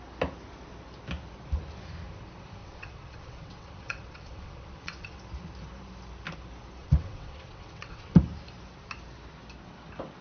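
Scattered light clicks and taps of kitchen work at a counter, with two louder dull thumps about seven and a half and nearly eight and a half seconds in.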